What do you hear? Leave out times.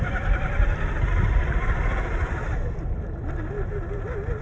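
Whine of the RC Jeep Cherokee crawler's 540 brushed electric motor and gears as it churns through mud, its pitch wobbling rapidly up and down with throttle and wheel slip, over a steady low rumble.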